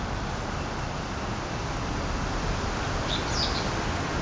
Zhongzheng Rd., 淡水區., New Taipei City - Windy
Windy, Birds singing, Traffic Sound
Sony PCM D50
Tamsui District, New Taipei City, Taiwan, 4 April 2012, 06:56